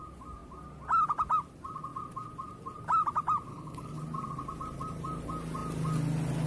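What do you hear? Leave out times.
Zebra dove (perkutut) singing: six loud clipped coos, each running on into a long, fast string of softer notes at one pitch.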